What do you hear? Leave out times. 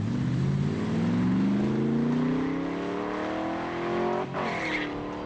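A 1969 Chevrolet Camaro SS's V8 accelerating hard down a drag strip, its note climbing through the gears.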